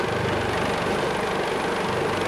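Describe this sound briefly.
Helicopter rotor and turbine noise, louder while it hovers in to land on the ship's flight deck.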